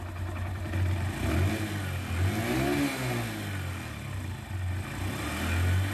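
Honda single-cylinder motorcycle engine running at a raised idle and blipped briefly about two and a half seconds in and again at the end. It has just had its clutch basket repaired and its warped clutch pressure plate replaced, and the earlier rattling noise is no longer there.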